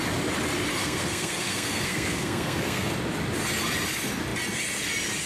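Freight train of coal hopper cars rolling past: a steady rumble and clatter of steel wheels on the rails, with some wheel squeal.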